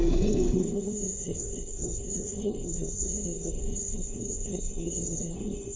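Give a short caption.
Perodua Viva's small three-cylinder engine just started.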